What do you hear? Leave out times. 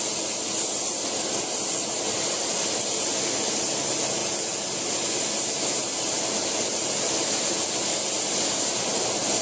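JetCat PHT2 model helicopter turbine running steadily and turning the main rotor of a scale Alouette II model, a steady rushing noise with a thin, high whine over it.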